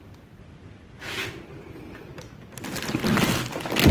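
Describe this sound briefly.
Clear plastic wrapping on a boxed figure crinkling as it is handled.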